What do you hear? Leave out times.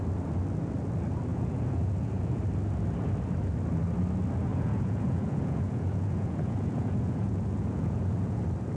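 Busy city-boulevard traffic.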